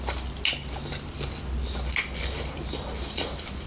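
Close-miked sounds of eating fried rice by hand: soft chewing and picking, with two sharp clicks about half a second and two seconds in, over a low steady hum.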